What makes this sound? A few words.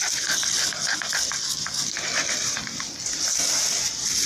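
puppy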